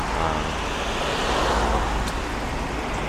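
Steady city road traffic noise with a low rumble underneath.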